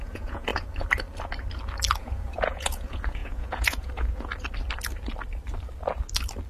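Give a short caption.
Close-miked eating sounds: chewing and biting a soft, sauce-coated food, with many irregular wet mouth clicks.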